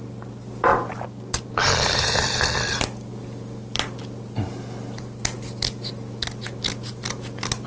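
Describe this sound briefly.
Kitchen scissors snipping through the shell of a cooked red snow crab leg: a string of short sharp clicks and cracks.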